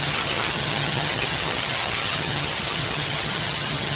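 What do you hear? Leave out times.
Steady wind noise: wind blowing through the woods with low, uneven buffeting on the microphone.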